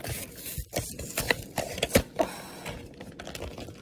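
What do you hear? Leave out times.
A cardboard chocolate-bar sampler box being handled and opened: crinkling and tearing of card and wrapper, with scattered taps and clicks.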